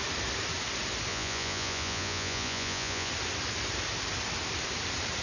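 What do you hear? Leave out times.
Small waterfall pouring over a rock ledge into a churning pool: a steady, even rush of falling water.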